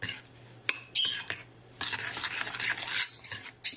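Metal spoon stirring a wet garlic-and-seasoning paste in a ceramic bowl, scraping and clinking against the bowl in quick, irregular strokes that come thickest in the second half.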